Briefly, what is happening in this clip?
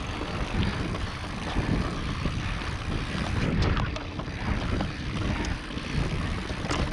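Wind buffeting the microphone of a camera worn by a mountain biker riding a rough dirt singletrack, with the bike rattling and knocking over the bumpy ground.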